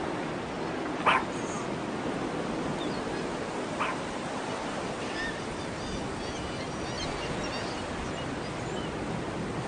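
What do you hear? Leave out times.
Seaside outdoor ambience: a steady wash of surf-like noise, with small birds chirping now and then and a handful of short, louder animal calls scattered through.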